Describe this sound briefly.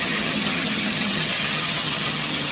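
Several N gauge model trains running at once: a steady hum and rumble from their small electric motors and wheels on the track, wavering a little as they go.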